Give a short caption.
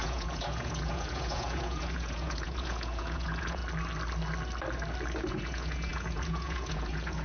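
Chicken afritada stew simmering in a frying pan, its tomato sauce bubbling, over a steady low hum.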